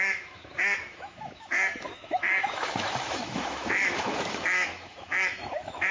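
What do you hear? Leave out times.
Ducks quacking.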